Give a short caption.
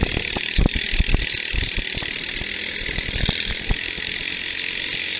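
Racing kart engine running hard under the onboard camera, its high whine dipping briefly several times as the throttle eases, with steady low buffeting and rattling on the microphone.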